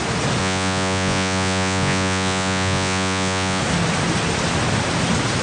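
Steady rain falling on and around a tent, heard from inside it. It comes in abruptly just after the start and then holds level.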